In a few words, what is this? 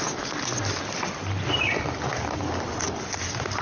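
fish scaling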